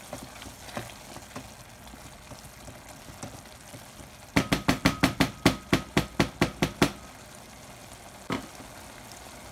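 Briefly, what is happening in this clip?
Ground-meat tomato sauce sizzling steadily in an enamel pot while it is stirred with a wooden spoon, with a few single knocks of the spoon against the pot.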